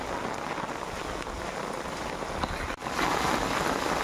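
Heavy rain falling steadily. About two and a half seconds in it cuts out for an instant and comes back louder.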